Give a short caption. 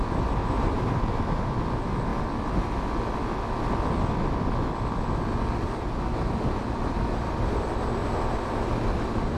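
Yamaha Fazer 250's single-cylinder engine running steadily at highway cruising speed, mixed with wind rushing over the microphone.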